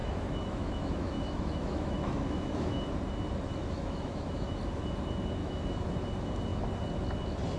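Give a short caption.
Heavy demolition machine's diesel engine running steadily while it works on a scrapped train car.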